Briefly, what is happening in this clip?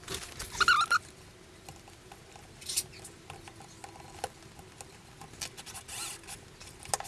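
Hands handling and fitting together the plastic parts of a cordless drill.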